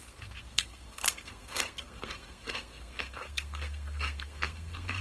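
A person chewing a mouthful of yum woon sen (spicy glass-noodle salad), with crunchy bites and sharp wet mouth clicks at uneven intervals. A low hum comes in during the last two seconds.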